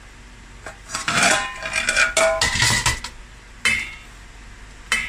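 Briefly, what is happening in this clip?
Kitchen clatter: a slotted metal spatula and a boiled crab's shell knocking and scraping against a cooking pot and a stainless steel plate.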